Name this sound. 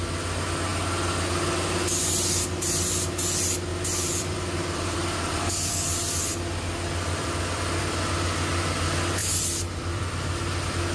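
spray gun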